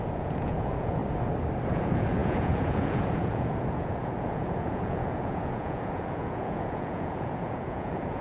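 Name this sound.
ocean waves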